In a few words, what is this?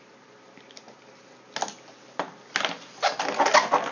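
multi-tool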